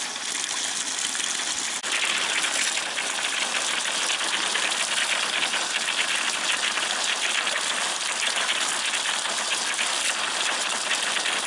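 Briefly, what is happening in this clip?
Tap water gushing from an outdoor standpipe and splashing onto leafy greens in a woven basket as they are rinsed by hand.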